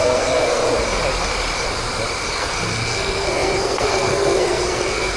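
Night chorus of crickets and other insects chirping in steady, evenly pulsing trills over a continuous low rumble.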